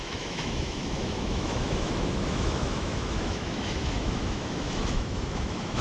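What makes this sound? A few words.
surf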